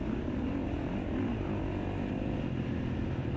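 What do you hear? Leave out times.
Off-road motorcycle engine running continuously, its pitch wavering up and down with the throttle.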